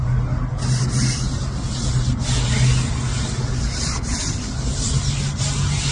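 Down jacket fabric rustling and rubbing close to the microphone in uneven swishes, over a low steady hum.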